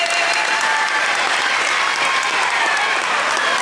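Crowd applauding with cheering voices as the singer's long final held note fades out at the start.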